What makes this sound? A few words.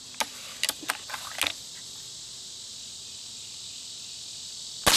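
air rifle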